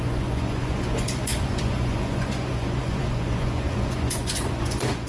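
Sharp plastic clicks from nylon cable ties being fastened around wiring and snapped off, a couple about a second in and three louder snaps close together near the end, over a steady low hum.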